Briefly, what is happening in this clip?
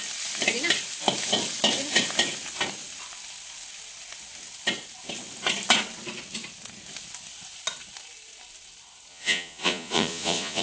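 Salted mustard greens with ground pork sizzling in a wok, with a metal spatula scraping and clacking against the pan in runs of strokes.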